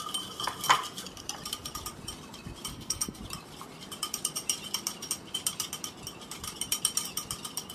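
Small wire whisk beating instant coffee, sugar and hot water by hand in a ceramic bowl for whipped dalgona coffee, the wires clinking rapidly against the bowl several times a second, with one louder clink about half a second in.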